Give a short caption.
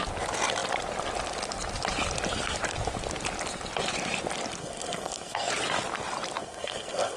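Food cooking in a clay pot over an open wood fire: a steady hiss of liquid being poured in and simmering, with scattered sharp clicks and knocks.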